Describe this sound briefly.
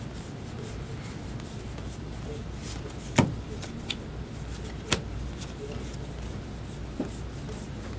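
Trading cards handled and flipped through by hand.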